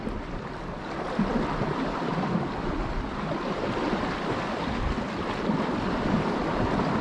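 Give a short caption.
Sea washing steadily against the rocks, with wind rumbling on the microphone.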